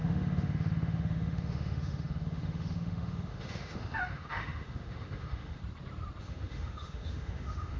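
A motor vehicle engine running close by with a steady low hum, fading away about three and a half seconds in. After it a bird calls in short repeated notes, about two a second.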